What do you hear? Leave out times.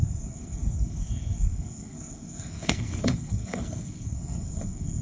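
Night insects trilling steadily in a high, even tone, over a low rumble.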